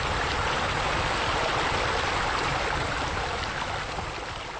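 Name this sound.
running water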